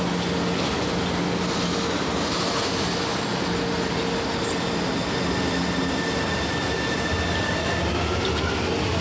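São Paulo Metro electric trains at a station platform: a steady electrical hum from a standing train, then the running noise of the trains moving, with a faint rising motor whine near the end.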